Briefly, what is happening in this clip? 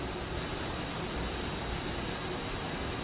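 Steady hiss of the cooling fans of an Avaya G430 gateway running while its S8300 server boots, with a faint high whine.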